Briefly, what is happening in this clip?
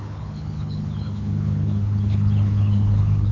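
A steady low engine hum, like a motor idling nearby, swelling and easing slightly, with a few faint bird chirps over it.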